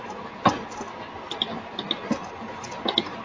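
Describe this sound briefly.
Computer keyboard typing and mouse clicks.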